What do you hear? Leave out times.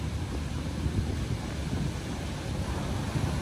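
Ocean surf rushing onto the beach, with wind buffeting the microphone in a steady low rumble.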